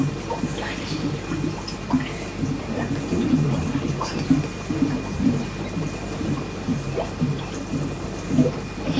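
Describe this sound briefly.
Hot water poured slowly from a ceramic teapot into a paper drip-bag coffee filter, with brewed coffee dripping through into a glass cup: faint, irregular small drips and trickles.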